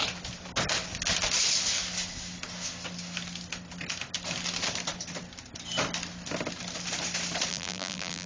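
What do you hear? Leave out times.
Demolition machinery at work: an engine runs steadily under repeated crunching, cracking and clanking as metal and debris from the collapsed roof are torn and crushed.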